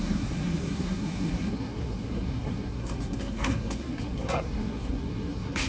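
Indoor store room tone: a steady low hum of the building's air handling. A lower hum stops about two seconds in, a few brief faint sounds follow, and a man says a short "oh" near the end.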